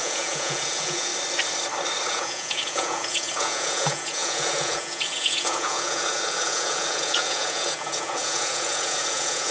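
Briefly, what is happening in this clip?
Steady running water, with a few light clicks.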